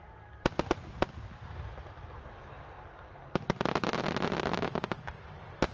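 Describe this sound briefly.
Aerial firework shells of a starmine bursting.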